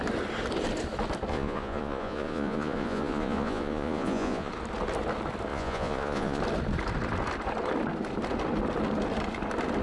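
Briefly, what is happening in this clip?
Mountain bike riding fast down a dirt singletrack: a steady rumble of tyres on dirt and stones, the bike rattling, and wind buffeting the handlebar camera's microphone, with a few sharp knocks from bumps in the trail.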